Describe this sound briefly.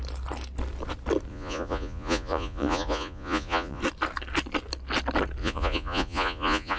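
Close-up eating sounds.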